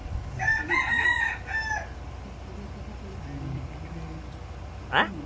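A rooster crowing once, a stepped call of about a second and a half starting about half a second in. A brief sharp sound follows near the end.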